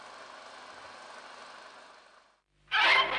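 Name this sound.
film projector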